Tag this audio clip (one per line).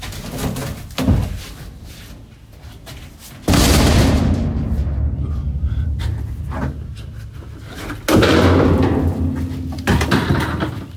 bang
boom
dumpster